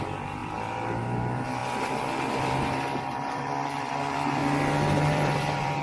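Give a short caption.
Vintage Ski-Doo snowmobile's two-stroke engine running under way with a steady drone.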